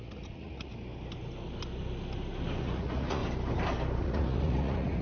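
Scattered sharp clicks and scrapes of hands and a tool working stony soil, over a steady low rumble that grows louder about halfway through.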